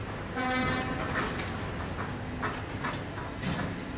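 High-reach demolition excavator working rubble with its hydraulic crusher jaws: the engine runs steadily under repeated crunches and clatters of broken brick and concrete. A short honking tone sounds about half a second in.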